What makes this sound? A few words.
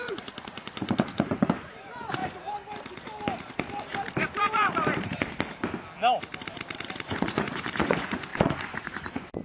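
paintball marker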